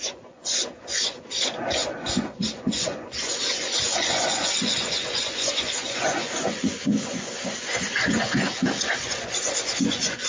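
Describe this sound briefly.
Shop towel wiping alcohol-based dye across a quilted maple guitar top.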